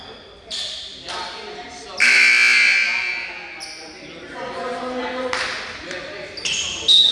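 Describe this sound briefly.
Echoing gymnasium sound during a stoppage in play.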